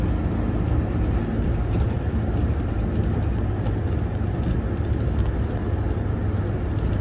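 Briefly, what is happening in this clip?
Route bus driving, heard from inside the cabin.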